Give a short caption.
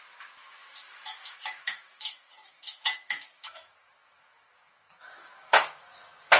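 An adjustable wrench clinking and ticking against steel nuts and a bracket as bolts are tightened, in irregular short metallic clicks with a little ringing.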